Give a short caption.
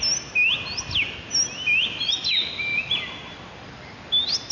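Oriental magpie-robin singing.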